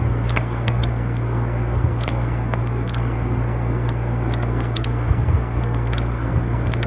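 Pages of a paper pad being turned one by one: scattered light paper ticks and rustles, over a steady low hum.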